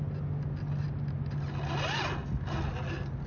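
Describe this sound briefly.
Boom Racing BRX02 scale RC crawler's electric motor and geared drivetrain whining at low speed as it crawls through loose dirt, with small crunches and scrapes from the tyres.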